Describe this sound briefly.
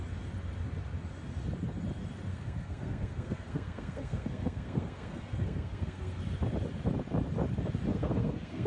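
Dassault Rafale's twin turbofan jet engines rumbling in flight during a display pass.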